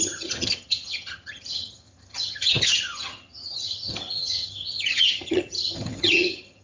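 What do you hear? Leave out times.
Caged budgerigars chattering: a busy, near-continuous mix of short high chirps, warbles and squeaks.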